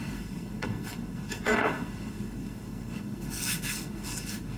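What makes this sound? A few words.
palette knife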